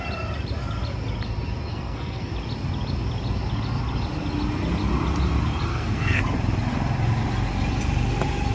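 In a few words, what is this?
rooster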